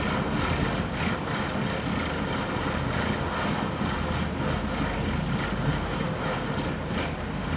Ottange, France - Pulsed water
In an undeground iron mine, we found a pipe routing water with very high pressure. There was a hole in the pipe, because everything is rusted. Cyclically, high pressure causes geysers. This makes a quite anxiety ambience.